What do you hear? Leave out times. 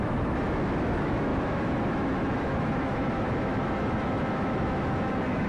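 Brushless electric motor and 6x5 pusher propeller of an AXN foam RC plane in flight, a whine made of several tones that drift up and down in pitch with the throttle, under loud wind rush on the onboard keychain camera's microphone.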